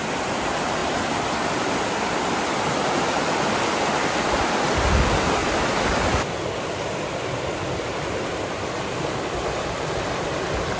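Steady rushing noise with no clear pitch, dropping a little in level about six seconds in.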